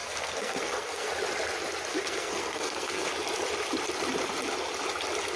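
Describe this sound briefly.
Shallow rocky creek trickling and gurgling over stones: a steady wash of running water.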